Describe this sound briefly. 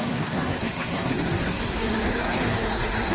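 Open-top hopper cars of a freight train rolling past close by: steady noise of steel wheels running on the rails, with a high hiss over it.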